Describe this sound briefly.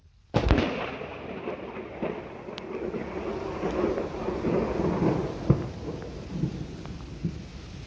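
Thunder.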